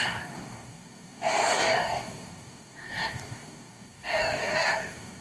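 A woman taking deep, slow breaths in and out, four breath sounds a second or so apart, each a soft rush of air.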